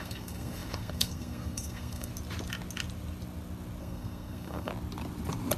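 Scattered small clicks and light taps from RC crawler parts being handled on a workbench, over a steady low hum. The sharpest clicks come about a second in and near the end.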